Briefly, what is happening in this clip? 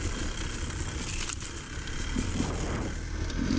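Off-road motorcycle engine running under load on a dirt trail, the revs rising and dropping several times in short bursts.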